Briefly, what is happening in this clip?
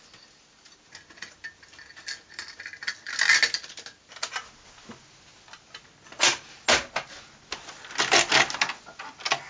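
Scattered small plastic clicks and knocks from a VHS cassette shell and its tape reels being handled and fitted together.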